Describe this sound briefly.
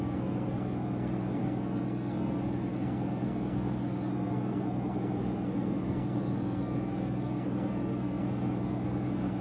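Candy front-loading washing machine in its final spin, the drum turning at a steady high speed with a loud, even drone.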